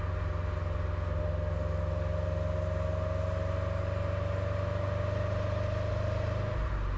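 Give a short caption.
Stock exhaust of a 2021 Subaru WRX STI's 2.5-litre turbocharged boxer four, heard right at the quad tailpipes with the car under way: a steady low rumble.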